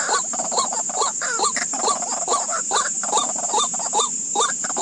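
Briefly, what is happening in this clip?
White-breasted waterhen calls.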